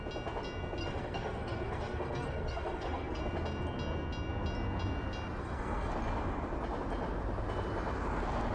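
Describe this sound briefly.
Passenger train rolling past a railroad crossing, its wheels rumbling and clacking over the rails.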